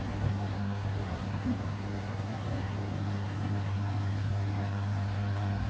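Electric floor fans running with a steady low hum and an even rush of air, with one soft knock about half a second in.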